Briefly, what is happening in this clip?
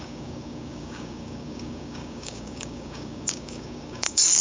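Hands working on a bicycle bottle-holder mount: scattered light clicks and taps.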